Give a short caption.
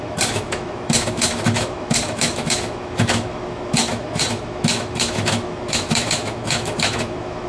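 Typewriter keys striking in quick runs of clacks.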